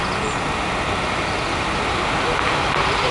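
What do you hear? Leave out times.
Outdoor ambience: a steady low rush of noise, with small birds giving short, rapid high trills several times and a few sharp ticks.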